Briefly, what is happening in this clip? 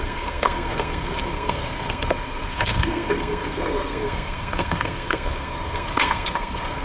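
Irregular sharp clicks and taps of hands handling coolant hoses, electrical connectors and the plastic water pump and thermostat housing on an engine.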